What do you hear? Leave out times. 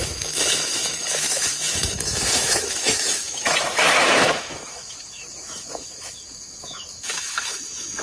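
Freshly cut green bamboo being handled: poles and leafy tops rustling and knocking together.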